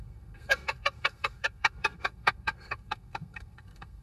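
Stifled, breathy laughter in quick rhythmic pulses, about five a second, starting just under a second in and trailing off. A low steady rumble lies underneath.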